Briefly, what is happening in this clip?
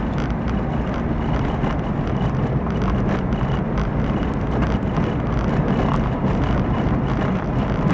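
Car driving along a mountain forest road, recorded by a dashcam: a steady engine and tyre rumble with frequent small ticks and knocks throughout.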